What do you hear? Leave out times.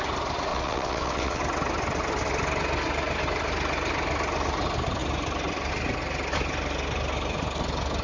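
Diesel tractor engine running steadily.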